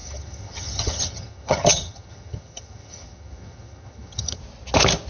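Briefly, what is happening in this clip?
Comic books being handled: a few short rustles and light knocks of paper or plastic.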